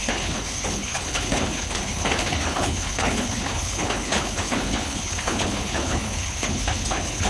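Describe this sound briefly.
Irregular light knocks and clatter of a bamboo sticky-rice steaming basket and its pot being handled over a steady hiss.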